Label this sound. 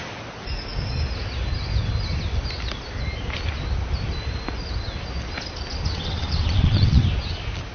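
birds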